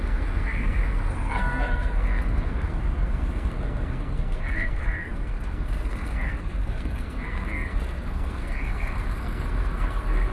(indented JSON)
{
  "title": "Shanghai Railway Station - In the train station plaza",
  "date": "2013-11-23 13:31:00",
  "description": "In the train station plaza, Store ads sound, Traffic Sound, The crowd, Binaural recording, Zoom H6+ Soundman OKM II",
  "latitude": "31.25",
  "longitude": "121.45",
  "altitude": "11",
  "timezone": "Asia/Shanghai"
}